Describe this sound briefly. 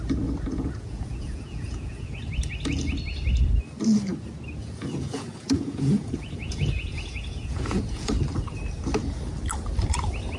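Wind rumbling on the microphone.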